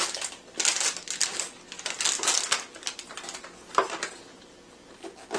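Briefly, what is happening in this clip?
Plastic packaging crinkling and rustling in irregular bursts as it is handled and pulled away from a toy box.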